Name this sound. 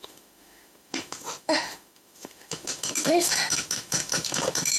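spoon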